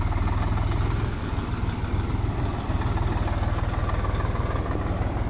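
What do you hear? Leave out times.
Swaraj 960 FE tractor's diesel engine running steadily under load as it pulls a rotary tiller through the soil.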